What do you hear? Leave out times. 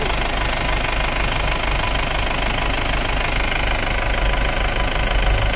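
Vehicle engine sounds laid over toy trucks and a toy backhoe loader: an engine idling and running with a fast, even knocking beat. The sound switches abruptly several times.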